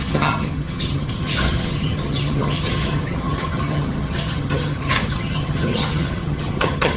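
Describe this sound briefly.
Scattered clinks and taps of cooking utensils against dishes over a steady low rumble.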